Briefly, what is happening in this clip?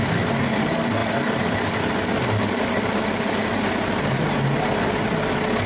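Bosch MRD6A102 six-cylinder magneto being spun on a magneto test stand, with the drive running steadily and the magneto firing sparks across the stand's gap points in a rapid, continuous machine chatter.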